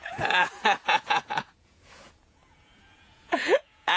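People giggling in quick bursts of stifled laughter, a pause, then a short high-pitched vocal squeal and more giggling near the end.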